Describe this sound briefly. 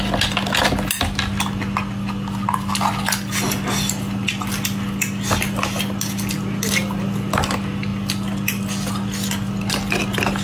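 Oyster shells and a metal knife clinking and scraping against a plate and each other, in scattered sharp clicks that bunch up in a few busy stretches, over a steady low hum.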